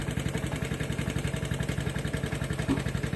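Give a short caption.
Vespa scooter's single-cylinder engine idling steadily with an even, rapid low pulse.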